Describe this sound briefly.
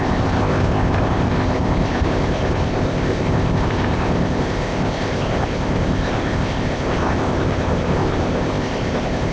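Loud, steady wind rushing over the microphone together with the running rumble of a moving train.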